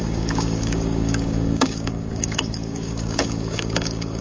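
A steady low mechanical hum, with three short sharp clicks spaced a little under a second apart in the middle.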